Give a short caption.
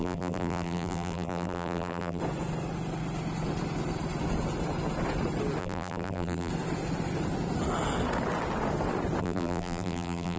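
Small motor vehicle engine running steadily on the move, a constant low hum, with wind buffeting the microphone.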